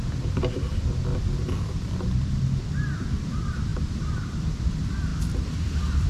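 A bird giving a run of short rising-and-falling calls, about two a second, starting about two and a half seconds in, over a steady low rumble.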